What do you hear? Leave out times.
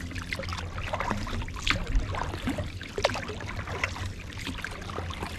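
Kayak paddling: the paddle blade dipping and water dripping and trickling off it in many small, irregular splashes.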